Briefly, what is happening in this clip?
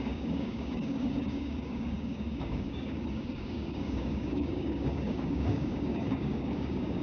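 Steady rumble and rattle of a passenger train's carriage running along the rails, heard from inside the carriage.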